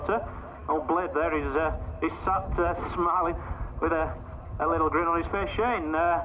Silverstone Circuit, Towcester, UK - world superbikes 2002 ... qualifying ...
world superbikes 2002 ... qualifying ... one point stereo to sony minidisk ... commentary ... time optional ...
England, UK, 25 June 2002